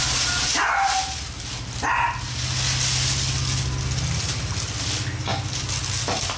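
Plastic bag rustling as a new motorcycle cylinder is unwrapped, over a steady low hum. Two short, loud pitched sounds come about a second apart near the start, and a fainter one near the end.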